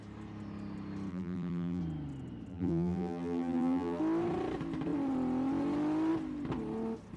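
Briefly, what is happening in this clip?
Turbocharged BMW E46 M3 drift car's engine, heard from inside the cabin while driving.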